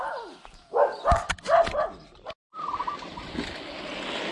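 A few short animal calls that fall in pitch, bunched in the first two seconds, with a couple of sharp clicks among them and a brief high trilling call near the middle and again near the end.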